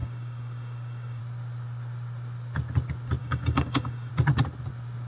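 Computer keyboard typing: a couple of keystrokes at the start, a pause, then a quick run of keystrokes from about two and a half seconds in until near the end, over a steady low hum.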